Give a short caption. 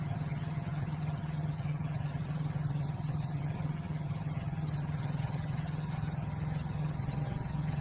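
Suzuki Raider 150 Fi motorcycle's single-cylinder engine running at a steady, even speed while riding, heard from on the bike.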